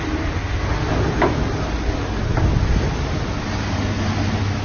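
Long-handled brush scrubbing the wet, soapy side panels of a truck, over a steady hiss and low machine hum, with a couple of brief knocks about a second and a half and two and a half seconds in.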